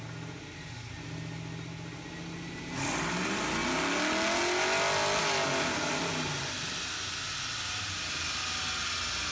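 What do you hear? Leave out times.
Ford 5.0 V8 of a 1989 Mustang GT running, mostly at a steady idle.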